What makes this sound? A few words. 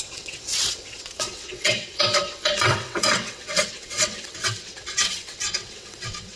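meat slicer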